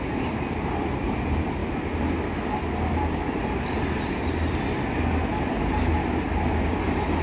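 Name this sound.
locomotive horn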